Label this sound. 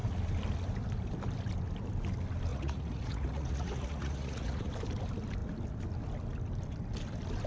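boat motor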